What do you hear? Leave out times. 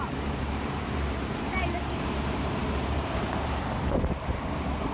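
Steady low hum and rushing air of a large drum fan running.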